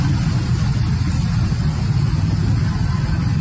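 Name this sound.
rumble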